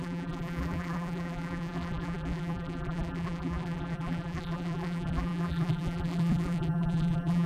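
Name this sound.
jet airliner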